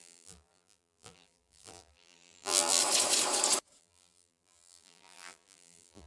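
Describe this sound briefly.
Hands working on a plastic intake manifold and its fittings on a metal bench: scattered light clicks and knocks.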